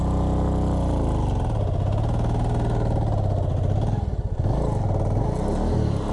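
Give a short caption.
Motorcycle engine running under load on a steep uphill climb, its revs rising and falling several times.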